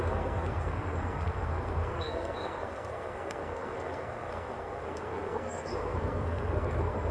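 Steady outdoor background noise with a low hum, over which a few faint, very high, thin calls of small birds sound: a pair of short peeps about two seconds in and a brief falling note about five and a half seconds in.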